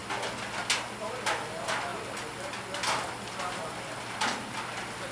月眉里, Guanshan Township - Rain and Traffic Sound
Rain and Traffic Sound, In the roadside temple
Zoom H2n MS +XY
Taitung County, Taiwan, 7 September 2014